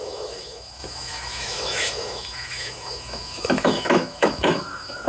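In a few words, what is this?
mower parts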